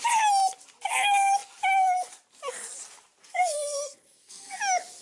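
Shiba Inu whining in about seven short calls, some long and held, some falling in pitch at the end. The dog is begging for food, and its voice is gurgly, which the owner puts down to drool collecting in its throat.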